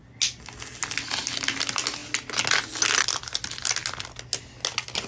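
Thin plastic packaging bag crinkling and rustling in irregular crackles as it is cut open with a utility knife, after a single sharp click about half a second in.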